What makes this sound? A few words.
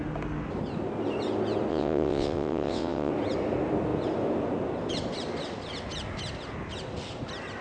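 bird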